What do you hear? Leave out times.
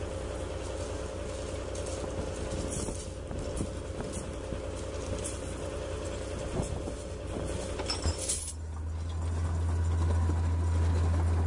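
Diesel engine of a lifeboat launch-and-recovery tractor working under load while a lifeboat is hauled onto its carriage.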